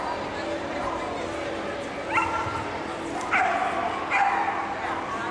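A dog yipping three times, short sharp calls about two, three and a half and four seconds in, over a steady background of voices.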